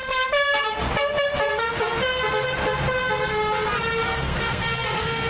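Telolet bus horn: a passing coach's multi-tone air horn playing a tune, a quick run of short notes for about two seconds, then slower, longer-held notes. Steady traffic noise lies beneath.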